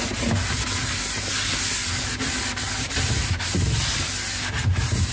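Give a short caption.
A cloth scrubbing and wiping the plastic inside wall of a refrigerator, a steady scratchy rubbing with small bumps.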